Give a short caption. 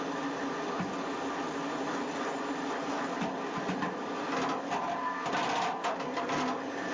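Supreme vertical feed mixer's twin augers turning in the steel tub: a steady mechanical hum.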